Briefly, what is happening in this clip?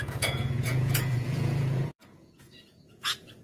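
Sooty-headed bulbul calling: bursts of chirping and harsh chattering notes in clusters, with single sharp notes between them.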